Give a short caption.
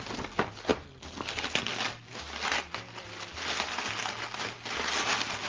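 Crinkly gold metallic gift-wrapping paper being pulled open and crumpled by hand, a dense, irregular crackling and rustling that goes on throughout.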